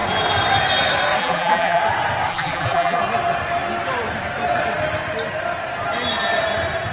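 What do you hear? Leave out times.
Indoor volleyball rally in a large, echoing sports hall.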